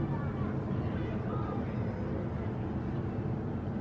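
Outdoor crowd ambience: indistinct chatter of people walking nearby over a steady low rumble.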